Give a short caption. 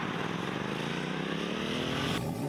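BMW M car engine revving hard, its pitch rising and falling again and again.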